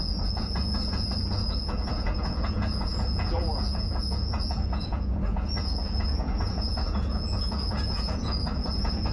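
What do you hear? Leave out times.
Skid steer working a Harley rake (power rake) attachment: a steady engine rumble under a high-pitched whine with rattling.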